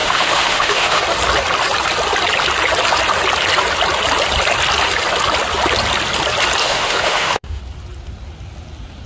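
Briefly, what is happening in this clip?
Floodwater rushing over rocks in a rain-swollen wadi, a loud steady rush.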